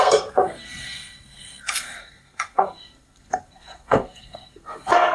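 Flathead screwdriver prying and scraping at the plastic clips and housing of a 2020 Mercedes-Benz CLA LED headlight to release the high-beam reflector: irregular clicks, knocks and short scrapes of hard plastic, with a louder scraping near the end.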